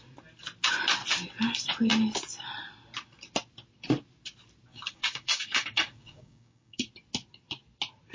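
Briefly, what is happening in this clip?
Tarot cards being drawn from the deck and laid down one after another.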